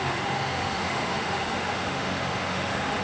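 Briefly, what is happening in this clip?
Caterpillar forklift's engine idling steadily.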